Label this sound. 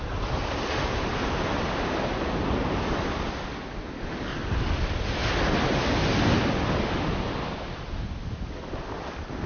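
ocean surf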